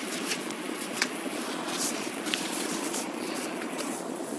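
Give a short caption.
Electric hand mixer beating egg whites with sugar in a glass bowl, heard faintly: a low, steady whir with a few scattered clicks.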